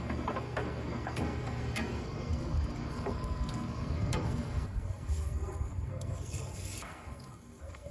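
Metal tongs clicking and tapping against a charcoal grill's metal grate as vegetables are set on it: a few scattered sharp clicks over a low rumble.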